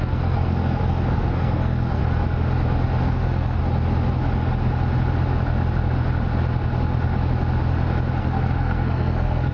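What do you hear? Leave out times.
Piston engine and propeller of a single-engine light aircraft droning steadily, heard inside the cockpit over a constant rush of air on final approach to land.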